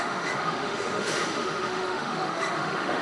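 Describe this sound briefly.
Gym room ambience: a steady, noisy hum.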